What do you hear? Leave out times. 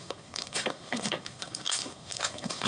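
Homemade glue-and-borax slime being poked, pressed and squished by hand: irregular clusters of sharp sticky pops, clicks and crackles, with a few short quiet gaps.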